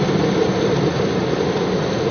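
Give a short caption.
Automatic gantry car wash heard from inside the car.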